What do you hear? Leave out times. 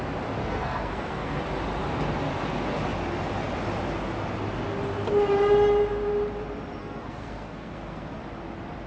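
Busy city street ambience.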